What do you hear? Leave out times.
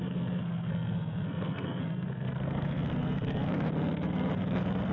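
Motorcycle engine running while the bike is under way.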